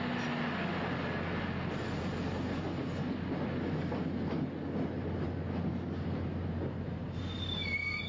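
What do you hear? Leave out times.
A diesel-hauled commuter train rolls past close by as it pulls into the station, with a steady low engine drone and the rumble of the coaches.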